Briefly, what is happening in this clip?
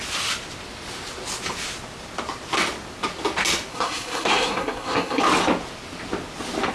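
Office chair backrest being handled and fitted onto the chair.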